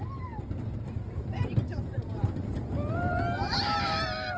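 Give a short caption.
Riders on a moving fairground ride squealing and screaming in short rising-and-falling cries.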